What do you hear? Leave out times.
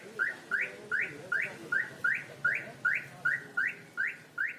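Newly installed aftermarket RD car alarm siren sounding, a test of the finished installation.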